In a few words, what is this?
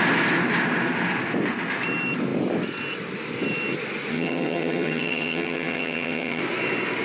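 forklift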